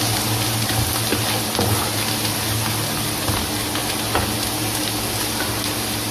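Sliced onions sizzling in hot oil in a wok, stirred with a spatula that scrapes and knocks against the pan a few times, over a steady low hum.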